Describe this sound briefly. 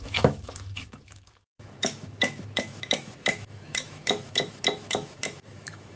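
Hands kneading and pressing slime in bowls.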